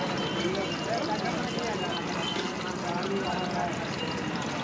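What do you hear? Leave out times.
A hand mixing thick gram-flour batter in a metal pot, with wet sloshing, over indistinct voices and a steady hiss at a busy street-food stall.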